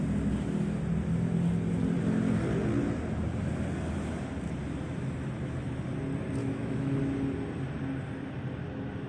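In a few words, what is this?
car engine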